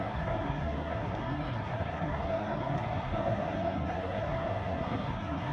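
Weiler Commodor lathe running, its spindle turning a steel shaft in the chuck: a steady mechanical hum with a couple of steady tones.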